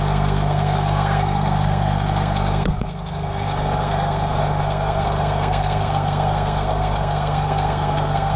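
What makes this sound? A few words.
bench grinder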